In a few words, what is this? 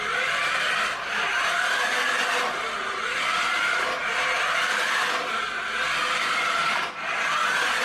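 toy car motor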